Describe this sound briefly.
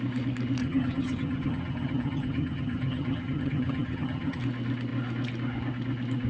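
A steady low mechanical hum, with soft clicks and rustles of chewing and of a burger handled in its paper wrapper.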